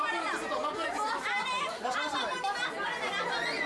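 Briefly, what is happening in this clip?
A crowd of people talking over one another, many voices chattering at once.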